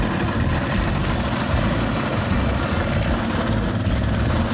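BAWAD surface-drive mud motor (a longtail outboard) running steadily on a small boat, its propeller churning water just under the surface.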